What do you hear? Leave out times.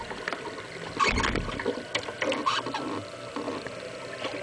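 Kayak paddle strokes and water splashing against the kayak's deck close to the microphone.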